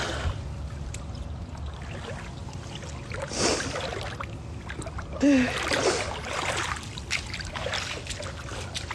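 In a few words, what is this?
voice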